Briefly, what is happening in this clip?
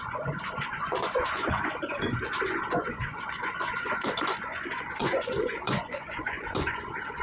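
Metal tool clinks and clicks from a T-handle socket wrench turning and knocking against bolts and engine parts while a scooter's fuel-injection parts are refitted, coming at irregular moments.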